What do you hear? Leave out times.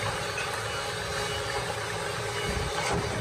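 Lathe running while a cutting tool turns the edge of a steel truck tyre rim: a steady machining noise with a few sharp clicks.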